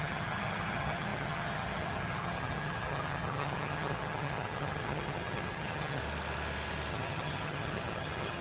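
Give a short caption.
Diesel engine of a truck-mounted log loader running steadily, a low continuous hum.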